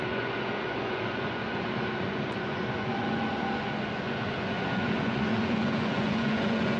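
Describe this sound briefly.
Airbus A330 jet engines spooling up to takeoff thrust.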